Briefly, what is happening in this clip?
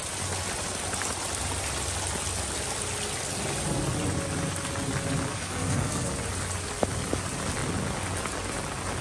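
Heavy rain pouring onto pavement, grass and parked cars, a steady dense hiss.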